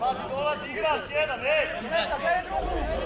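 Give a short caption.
Several men's voices calling out and talking over one another in the open air, as footballers and onlookers shout during play.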